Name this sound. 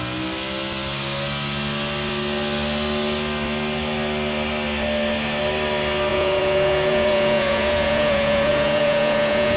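truck engine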